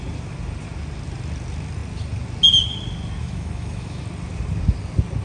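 A steady low outdoor rumble, with one short, high-pitched whistle about two and a half seconds in and two soft low thumps near the end.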